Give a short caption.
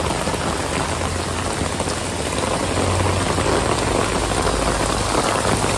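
Heavy rain pouring steadily onto pavement, cars and flooded ground in a dense, continuous hiss.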